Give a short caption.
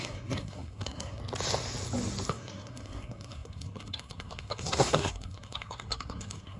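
Shih Tzu nibbling and chewing at the fur of its own leg to relieve an itch: irregular soft crunching bites, with a few louder snaps.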